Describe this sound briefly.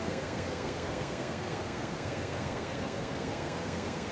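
Highland river rushing over a rocky ledge into a pool: a small waterfall's steady roar of white water, with no change throughout.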